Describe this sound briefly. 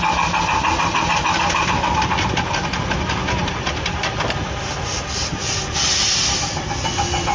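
Pickup truck engine running steadily at low speed with a fast, even pulse, heard close from the truck itself.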